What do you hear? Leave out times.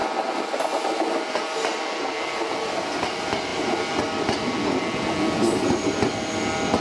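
A steady electric hum.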